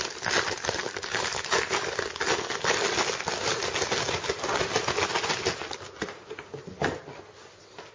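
Clear plastic packaging bag crinkling and rustling as it is handled, a dense crackle for about six seconds that then thins out to a few separate clicks and fades near the end.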